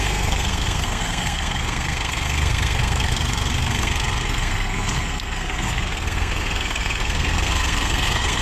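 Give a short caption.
Mahindra Arjun diesel tractor engine running steadily at close range.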